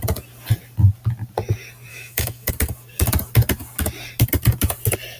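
Typing on a computer keyboard: irregular keystrokes, some in quick runs, with short pauses between words.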